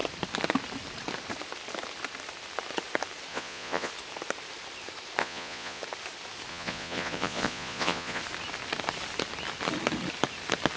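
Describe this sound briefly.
Steady rain falling on puddles and wet, muddy ground, a dense run of small drop impacts.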